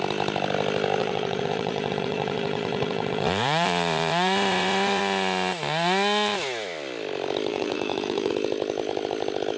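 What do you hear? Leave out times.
Stihl gas chainsaw cutting through a felled walnut log.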